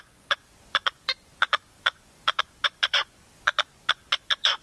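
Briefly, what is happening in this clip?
Red-legged partridge calling.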